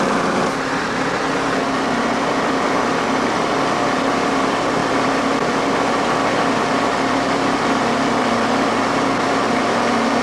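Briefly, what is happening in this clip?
Konig SD-570 four-cylinder two-stroke engine driving a three-bladed wooden propeller, running steadily in flight.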